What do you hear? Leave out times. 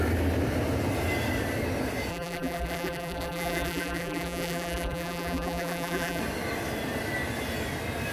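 Double-stack intermodal well cars of a freight train rolling past on the rails: a steady heavy rumble of steel wheels on track, with thin high-pitched wheel squeal wavering in and out.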